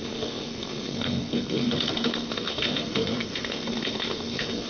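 Computer keyboard keys clicking in an irregular run of keystrokes, densest between about two and three and a half seconds in, with a few single taps after.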